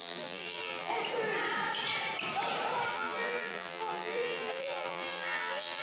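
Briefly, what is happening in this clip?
Basketball game in a gym: a ball bouncing on the hardwood court amid shouting voices from spectators and players, all echoing in the large hall.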